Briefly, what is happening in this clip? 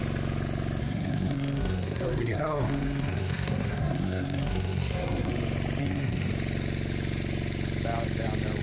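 Small gasoline engine driving a gold dredge's water pump, running steadily at one constant speed, with water rushing through the sluice.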